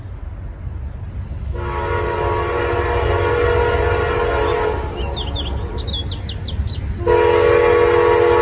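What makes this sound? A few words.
train horn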